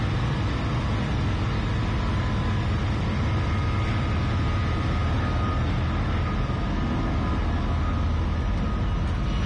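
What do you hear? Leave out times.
Container ship engine-room machinery making a loud, steady hum and rumble with a few thin high tones.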